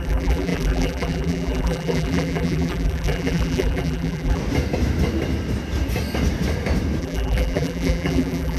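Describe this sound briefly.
Freight train of container wagons passing close by at speed: a loud, steady rumble of steel wheels on the rails that runs on without a break.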